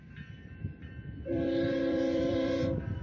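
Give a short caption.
A BNSF GE ES44DC diesel locomotive sounds its multi-note air horn in four blasts, long, long, short, long: the standard warning for a grade crossing. A diesel rumble runs underneath, and after the last blast the locomotives and cars pass close by with loud wheel-on-rail noise.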